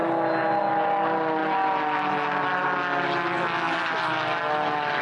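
Propeller aircraft's piston engine heard in flight as it passes, a steady hum whose pitch slowly falls.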